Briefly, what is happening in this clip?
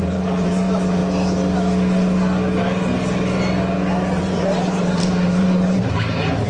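Loud live rock band: a distorted electric instrument holds long low notes.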